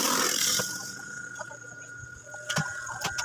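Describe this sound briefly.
Scattered small clicks and rattles of wires and a hand tool being handled.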